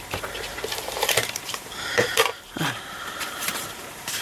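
Paper and card stock being handled on a craft table, with a glue tape runner rubbed along the paper: soft rustles and scrapes, and two sharp clicks a little over two seconds in.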